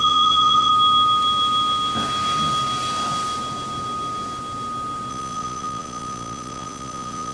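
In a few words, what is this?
bell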